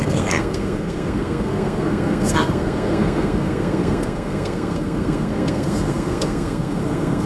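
Steady low rumble of road and engine noise heard inside the cabin of a moving car.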